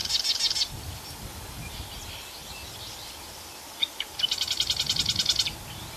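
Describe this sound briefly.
Marsh wren singing.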